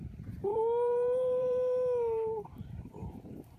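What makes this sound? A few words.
animal call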